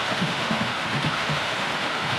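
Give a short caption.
H0-scale model train running on the layout, its wheels rolling on the rails with a steady hiss and rattle over a low rumble.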